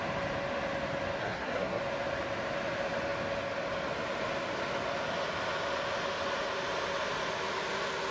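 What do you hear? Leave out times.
ChS2T electric locomotive pulling out with a passenger train, its ventilation fans and traction motors giving a steady, jet-like whine that grows louder as it comes up and passes close.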